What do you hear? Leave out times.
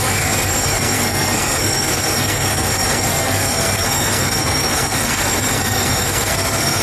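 Steady hum and hiss of background noise.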